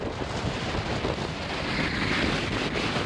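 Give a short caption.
Wind buffeting the microphone over the rush of choppy water around a sailboat under way.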